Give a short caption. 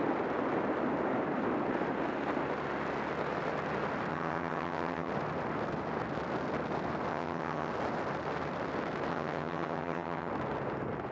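Honda Rebel 250's parallel-twin engine running steadily while riding at speed, under loud rushing wind and road noise on the microphone.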